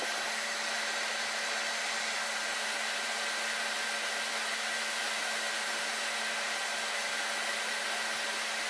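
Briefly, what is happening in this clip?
Electric nail drill filing down an acrylic/gel nail, over the steady rush of a tabletop nail dust collector's fan, as the nails are shortened and prepared for a gel refill.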